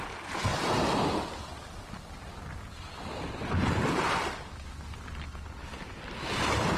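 Sea waves breaking onto a sandy beach three times, about three seconds apart, each swelling up and washing back, with wind buffeting the microphone.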